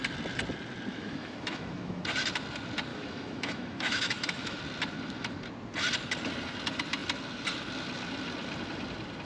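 Honda XR150L motorcycle engine being tried again and again while the bike is out of fuel. It runs rough underneath, with three louder surges about two seconds apart, and it won't keep going.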